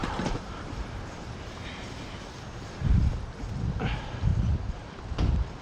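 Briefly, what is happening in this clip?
Wind buffeting the microphone of an action camera mounted on a moving bicycle, over the rumble of tyres on the road, with a few sharp knocks from the bike going over bumps.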